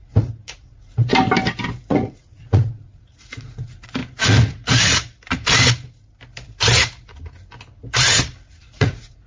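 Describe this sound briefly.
Plastic and metal parts of a Makita 9237C polisher being handled and pried apart on a workbench.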